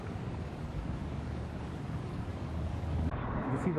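Steady outdoor street noise, a dense traffic-like hiss and rumble, that changes character about three seconds in. A man's voice starts near the end.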